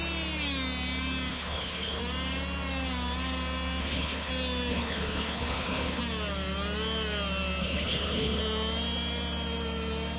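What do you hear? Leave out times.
Hand-held electric die grinder with a small bur carving into wood.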